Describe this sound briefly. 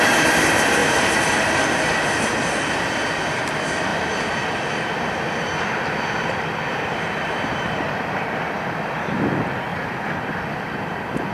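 Coal hopper cars rolling past on steel rails.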